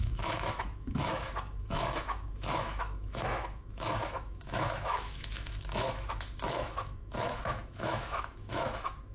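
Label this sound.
knife chopping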